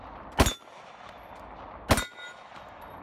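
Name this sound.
pistol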